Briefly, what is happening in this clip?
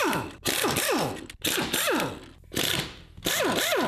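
Pneumatic impact wrench driving the wheel bolts of a BMW E34: about a dozen short bursts, each falling in pitch.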